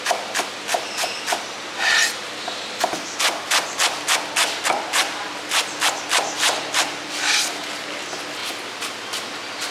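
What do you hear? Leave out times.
Chinese cleaver chopping green onions on a thick round wooden chopping block.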